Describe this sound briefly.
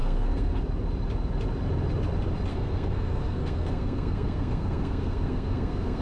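A fishing trawler's inboard diesel engine running steadily under way, heard from on board as a loud, constant low drone.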